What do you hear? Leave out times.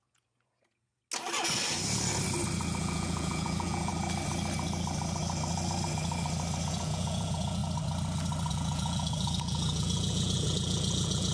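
Mercruiser 470 3.7-litre four-cylinder marine engine running on a stand.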